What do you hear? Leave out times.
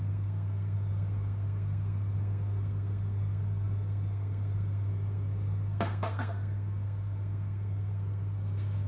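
Metal tongs and utensils clinking and scraping against a metal pan now and then, over a steady low hum.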